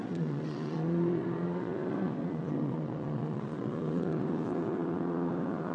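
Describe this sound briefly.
Car engine accelerating hard from a standing start in a street drag race, heard from inside the cabin.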